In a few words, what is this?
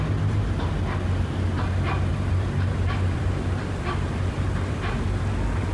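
footsteps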